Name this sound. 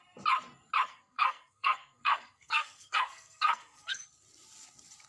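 dog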